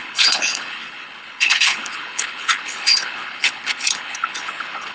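Metal hand tools clinking and clicking against the bolts of a Honda Accord's exhaust header as it is being unbolted: a handful of irregular sharp clinks, the loudest about half a second in and near two seconds in, with lighter ticks after.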